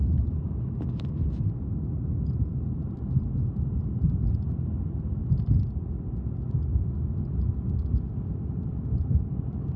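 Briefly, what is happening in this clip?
Steady low rumble of a moving vehicle heard from inside as it travels along.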